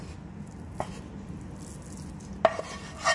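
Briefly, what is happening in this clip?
Cooking utensil scraping and knocking on metal cookware as sticky barfi mixture is scooped out of the pan into a steel plate.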